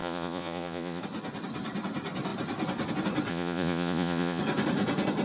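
Battery-powered Rail King toy trains running on plastic track, a steady small-motor whirr with a fast, even clicking rattle of the cars rolling over the track.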